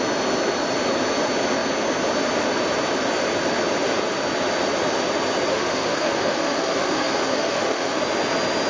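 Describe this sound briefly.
Homemade 200-pound-thrust turbojet, its exducer tip clearance opened up to raise mass flow, running on a test stand.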